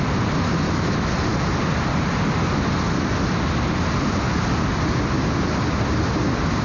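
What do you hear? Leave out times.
Loud, steady rush of engine noise and airflow from a light aircraft in flight, picked up by a camera mounted on the airframe. It stays even throughout.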